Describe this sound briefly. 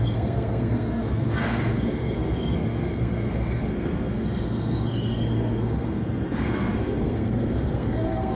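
Seibu electric commuter train pulling into a station platform.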